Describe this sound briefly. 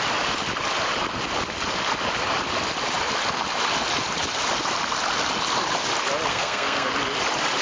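Sea water rushing and splashing along the hull of a moving boat as it cuts through the water, with steady wind buffeting the microphone.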